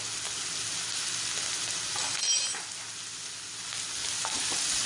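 Chopped onions and green chillies sizzling in oil in a frying pan while a wooden spatula stirs them, scraping and tapping the pan. A louder clatter comes about halfway through.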